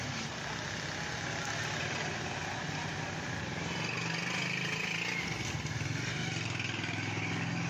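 Jalebi batter frying in a wok of hot oil, a steady sizzle, over a loud steady low hum that grows a little stronger in the second half.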